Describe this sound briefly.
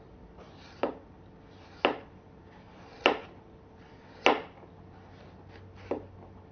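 Knife chopping on a cutting board.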